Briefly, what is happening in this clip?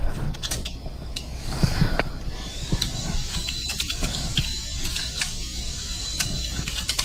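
Typing on a computer keyboard.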